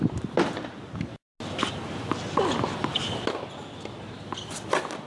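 Tennis serve practice: sharp pops of the racket hitting the ball, spaced a second or two apart, along with balls bouncing on the hard court.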